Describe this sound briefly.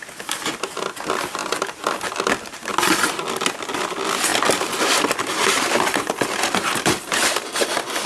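Clear plastic clamshell packs crinkling and scraping against each other and the cardboard box as they are worked out of it by hand, with many sharp clicks.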